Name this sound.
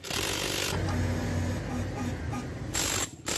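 impact wrench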